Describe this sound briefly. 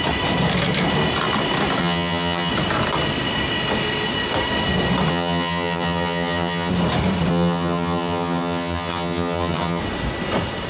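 Northern Class 331 CAF electric multiple unit arriving, growing louder as it draws near, with a steady high whine.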